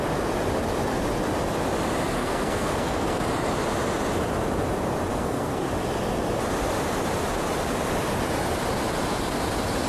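Rough ocean surf: an even, steady rush of breaking waves and foaming wash.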